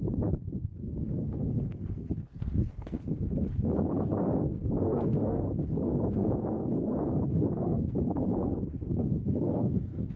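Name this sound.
footsteps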